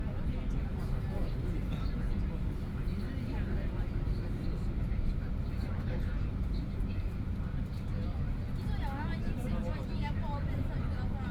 Zhabei District, Shanghai - Line 10 (Shanghai Metro)
from North Sichuan Road station to Yuyuan Garden station, Binaural recording, Zoom H6+ Soundman OKM II